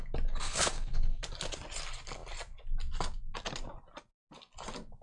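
Foil-wrapped trading card packs and a cardboard hobby box being handled: irregular crinkling and rustling as the packs are pulled out and stacked. The noise briefly drops away about four seconds in.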